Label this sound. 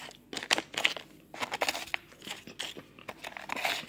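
cornstarch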